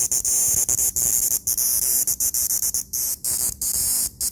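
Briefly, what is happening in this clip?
Cicada held between the fingers giving its distress buzz. The high-pitched buzz keeps breaking off abruptly and starting again at uneven intervals, a stuttering rhythm like beatboxing.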